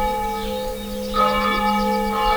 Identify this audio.
Soundscapes > Urban
250427-11h55 Gergueil Bells
Subject : The bells ringing in Gergueil. recorded from a few streets away. Date YMD : 2025 04 27 11h55 Location : Gergueil France. Hardware : Zoom H5 stock XY capsule. Weather : Processing : Trimmed and Normalized in Audacity.
Gergueil, Outdoor, Spring, Zoom